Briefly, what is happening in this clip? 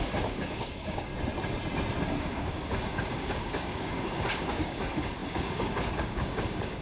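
Freight wagons of a track-maintenance train rolling past close by: a steady rumble of steel wheels on rail with irregular clicks and knocks as the wheelsets cross the rail joints.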